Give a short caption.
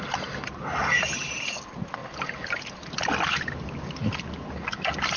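Fish thrashing in shallow muddy water, with irregular splashes and sloshing and a few louder slaps.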